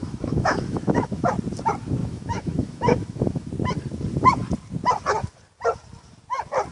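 Young dog barking repeatedly at a ram, about two to three short barks a second, with a brief pause about five seconds in before a few more.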